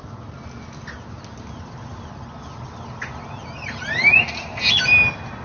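Grackle calls: faint short falling notes, then a loud rising whistle about three and a half seconds in, followed by a harsher, louder squawk about a second later.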